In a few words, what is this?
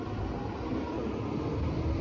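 traffic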